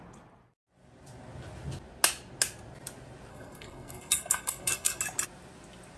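A fork and eggs in a glass baking dish. There are two sharp knocks a little over one and a half seconds in, then a quick run of about a dozen ringing clinks as the fork beats the eggs against the glass.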